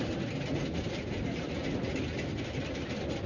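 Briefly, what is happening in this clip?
X2 roller coaster train being hauled up its chain lift hill: a steady mechanical rattle of the lift chain with continuous clicking from the anti-rollback under the cars.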